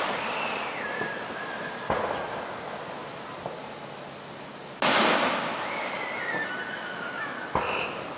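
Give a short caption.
Aerial fireworks going off.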